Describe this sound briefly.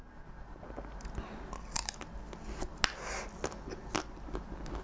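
Close-up biting and chewing of frozen matcha-coated ice cream bars: the hard coating cracks into many sharp, irregular crunches and crackles as it is bitten and chewed.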